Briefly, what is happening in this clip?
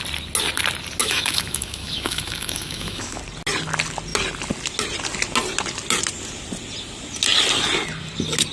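Wire-mesh strainer knocking and scraping against a metal wok while boiled pork liver slices are scooped out of the broth.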